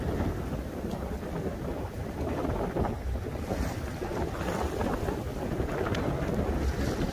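Strong wind buffeting the microphone over choppy sea on a small fishing boat: a steady, heavy low rumble of wind and waves.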